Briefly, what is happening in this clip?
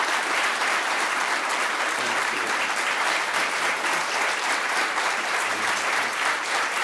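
Audience applauding: dense, steady clapping from a full hall that keeps on without a break.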